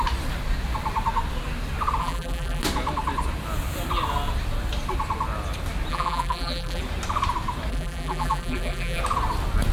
Qingnian Park, Wanhua Dist., Taipei City - in the Park
in the Park, The pupils are practicing against baseball, birds sound, traffic sound
Taipei City, Wanhua District, 水源路199號, 28 April 2017